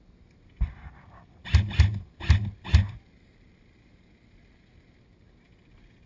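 Airsoft gun firing four short bursts in quick succession, after a single sharp knock about half a second in.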